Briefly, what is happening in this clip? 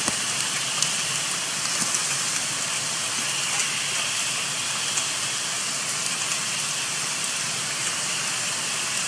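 Light rain or dripping water after rain.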